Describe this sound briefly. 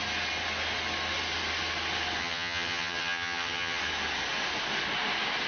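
Homemade band sawmill running and sawing lengthwise through a teak log: a steady, even hiss of the band blade in the wood over the machine's running noise.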